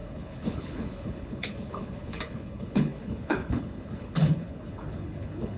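Scattered clinks and knocks of a metal ladle against a stainless steel mixing bowl, the loudest about four seconds in, over a steady background hum.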